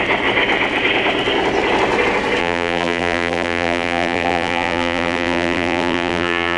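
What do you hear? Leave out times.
Three-rail O-scale model freight train rolling past on its track, a dense, continuous clatter of wheels over the rails.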